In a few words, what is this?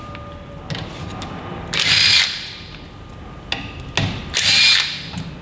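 cordless drill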